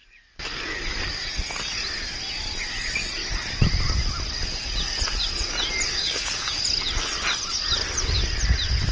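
Birds chirping in the morning, with many short downward-sliding chirps over a steady high-pitched drone, starting about half a second in. A low rumble builds near the end.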